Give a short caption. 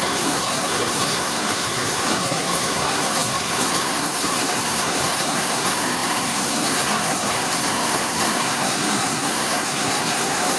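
Corn sheller with a blower fan running steadily while shelling corn, a loud, dense, unbroken mechanical rattle.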